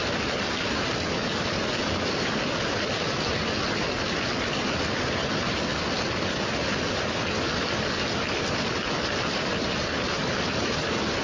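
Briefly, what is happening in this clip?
Gentle rain falling steadily, an even wash of rainfall that holds the same level throughout.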